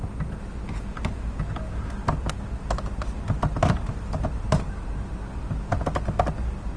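Irregular keystrokes on a computer keyboard typing a terminal command, with a few sharper, louder clicks about three and a half and four and a half seconds in.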